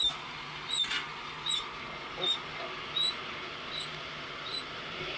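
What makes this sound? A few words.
coffee roaster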